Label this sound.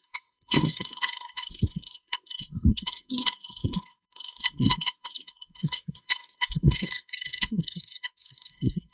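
computer mouse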